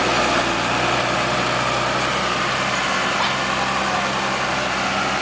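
A vehicle engine idling with a steady low hum, under a loud continuous rush of floodwater and rain.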